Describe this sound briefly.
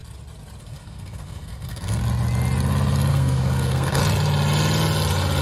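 Rock bouncer buggy's engine revved hard under load on a rock climb, in two long bursts.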